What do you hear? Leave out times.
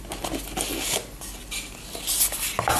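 Hands handling and opening a Samsung Galaxy Buds 2 cardboard box.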